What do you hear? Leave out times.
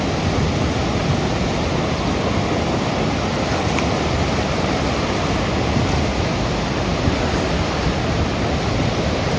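Floodwater pouring over a weir and churning below it: a steady, unbroken rush of water.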